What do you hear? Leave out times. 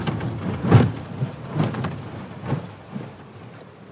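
Aluminium jon boat running with its Mercury outboard and wind noise.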